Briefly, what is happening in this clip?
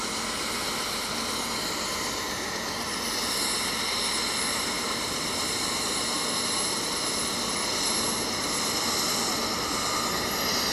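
Turbine helicopter running on the ground, a steady high whine over the rotor beat. It grows gradually louder.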